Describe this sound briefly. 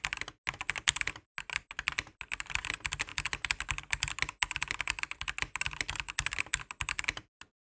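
Typing on a Newmen GM326 hotswap 75% mechanical keyboard with Jixian red switches, greased stabilizers and thick XDA PBT keycaps. Fast runs of key clacks come in several stretches, broken by brief silent gaps.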